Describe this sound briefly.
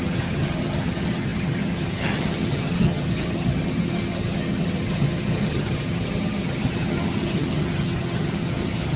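Steady supermarket room noise.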